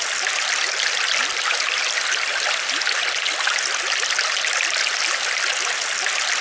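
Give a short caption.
Steady aquarium bubbling: a dense, unbroken stream of small bubbles popping and trickling through water.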